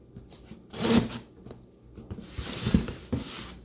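Folding knife blade scraping and slitting through the clear plastic wrap and tape on a cardboard box, with hands rubbing against the box. A short scratchy cut about a second in, then more scratching and rustling with a few sharp clicks over the last two seconds.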